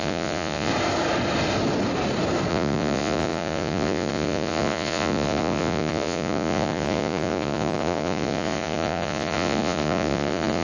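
SCARAB compost windrow turner running under load as it straddles and turns a steaming windrow: a loud, steady drone of engine and rotating drum.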